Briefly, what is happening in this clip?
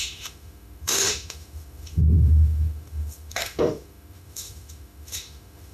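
Hands handling the plastic parts and wiring of a disassembled hair dryer: a string of scattered sharp clicks and small knocks.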